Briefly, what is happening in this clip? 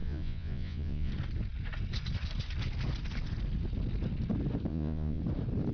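Wind buffeting the microphone of a helmet-mounted camera on a mountain bike descending dirt singletrack, a loud steady rumble with scattered clicks and knocks from the bike over rough ground.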